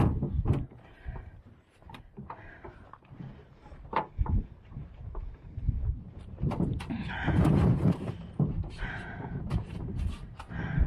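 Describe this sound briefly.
Aluminium canoe on a portage cart being wheeled over a rough forest track, the hull rattling and rumbling in irregular jolts and knocks.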